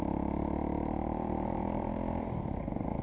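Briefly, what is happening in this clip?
Motorcycle engine with a turbo exhaust, fed by modified Yamaha Mio 115 carburettors, running under way.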